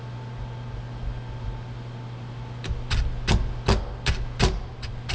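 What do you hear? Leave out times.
Cordless impact driver fired in about eight short bursts on the carburetor's small screws, shocking them loose so they don't strip.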